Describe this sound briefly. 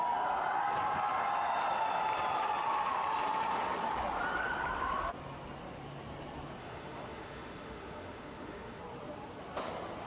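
Spectators cheering and shouting in high voices, in two bursts.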